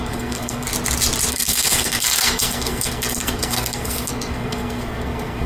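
Hands opening a box of basketball trading cards and handling its contents: a run of clicks and crinkling rustles of cardboard and cards, loudest one and a half to two and a half seconds in, then a few lighter clicks.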